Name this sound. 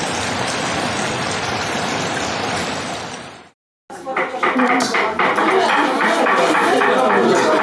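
stream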